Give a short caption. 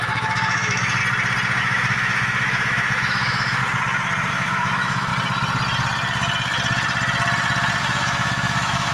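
Predator 420 single-cylinder engine running steadily.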